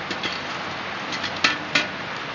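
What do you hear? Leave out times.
A steel shovel clinking and knocking against the fire-pit rocks and metal grill grate while a log is shifted in a campfire.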